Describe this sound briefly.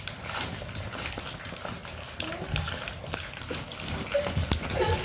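A litter of young puppies moving about and mouthing at things, making scattered small clicks and smacks.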